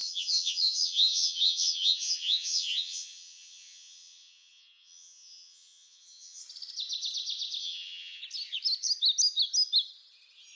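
A songbird singing two songs, each a run of quick, high notes lasting three to four seconds, with a pause of about three seconds between them.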